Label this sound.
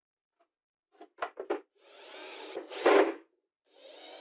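cordless drill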